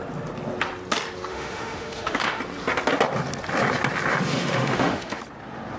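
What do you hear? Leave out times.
Skateboard wheels rolling over paving slabs.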